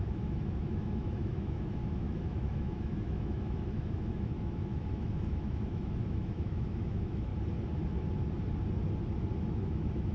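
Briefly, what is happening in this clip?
Steady cabin noise of a Boeing 787-10 in flight: the low drone of its General Electric GEnx turbofans blended with the rush of air along the fuselage, heard from inside the cabin, with a faint steady hum running through it.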